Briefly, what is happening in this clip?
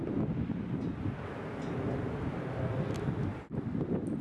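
Wind buffeting the camera's microphone: a loud, steady rumble with frequent brief dropouts.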